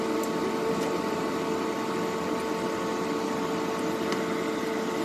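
Steady mechanical hum with a faint fixed tone, like a fan or appliance running, with a few faint ticks from the wire being handled and twisted with pliers.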